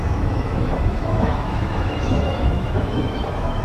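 SEC escalator running: a steady low mechanical rumble from its moving steps and drive, with a faint steady high tone over it.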